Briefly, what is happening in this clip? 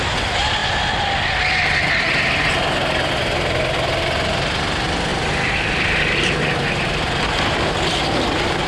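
Rental go-kart engine running at speed on a lap, its note rising and falling through the corners, over a constant rushing noise.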